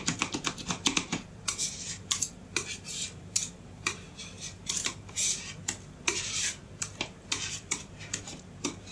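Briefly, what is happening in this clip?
Two metal spatulas chopping and tapping on a chilled stainless-steel ice cream roll plate, cutting chocolate pieces into liquid ice cream base.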